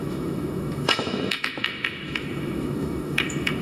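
Snooker balls clicking on the table: one sharp, loud click about a second in, then a quick run of lighter clicks, and two more clicks near the end.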